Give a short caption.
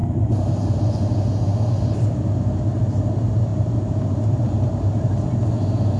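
ATR 72 turboprop cabin noise during the climb after take-off: a steady low drone of the propellers and engines heard from inside the passenger cabin.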